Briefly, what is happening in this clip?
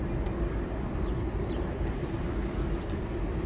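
Steady low hum of distant city traffic.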